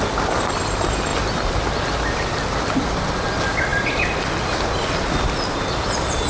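Steady outdoor background hiss with a few faint clicks, and a short, faint bird chirp about three and a half seconds in.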